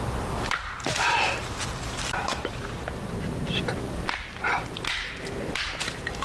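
Several sharp knocks or snaps at irregular intervals, about six in all, with brief rustling between them.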